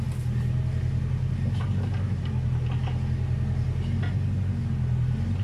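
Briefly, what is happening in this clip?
Backhoe's diesel engine running steadily while its bucket works through woody brush.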